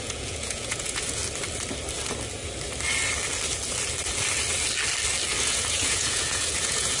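Food sizzling on a hot grill fed by a butane canister, with many small pops, getting louder about two and a half seconds in.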